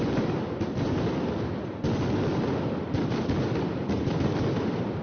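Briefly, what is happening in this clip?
Fireworks and firecrackers going off in a dense, rapid barrage: a loud, continuous rattle of overlapping bangs with no pause.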